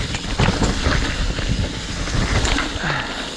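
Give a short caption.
Mountain bike riding fast down a dirt trail, heard from a bike-mounted GoPro: wind buffeting the microphone, tyres rolling over the ground and the bike rattling with many sharp knocks.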